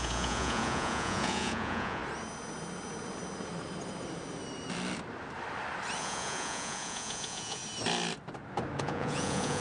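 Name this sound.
drill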